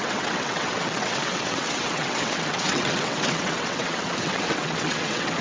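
Heavy rain pouring steadily onto a paved street and parked cars, an even hiss of countless drops.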